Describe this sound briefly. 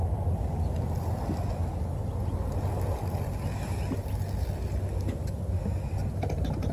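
Steady low wind rumble on the microphone.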